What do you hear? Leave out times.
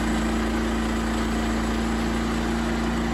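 Petrol engine of a Frontier OS27 portable band sawmill running steadily under a constant throttle, driving the band blade.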